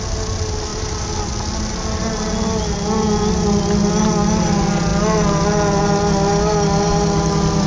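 DJI Phantom 3 quadcopter's propellers buzzing in flight, a whine whose pitch wavers slightly and that grows louder about three seconds in as the drone comes closer.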